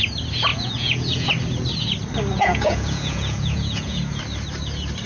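Young chicks peeping over and over in short, falling high chirps, several a second. Two sharp knocks come about two seconds in.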